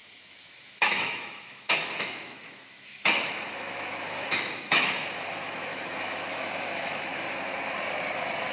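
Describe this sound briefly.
A cotton draw frame breaker starting up and running.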